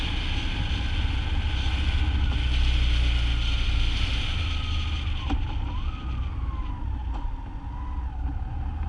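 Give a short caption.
BMW motorcycle riding with engine rumble and heavy wind rush.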